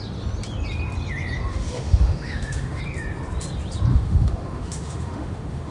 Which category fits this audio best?
Soundscapes > Nature